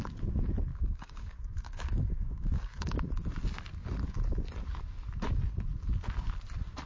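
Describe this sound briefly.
Footsteps crunching on a gravel path in an irregular walking rhythm, over a low, fluctuating rumble of wind on the microphone.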